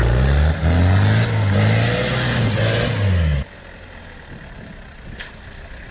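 Off-road 4x4 engine running close by, its pitch rising and falling as it is revved, cutting off abruptly a little under three and a half seconds in; after that, a much quieter, steady engine rumble as a Toyota Land Cruiser 70-series creeps into a muddy puddle.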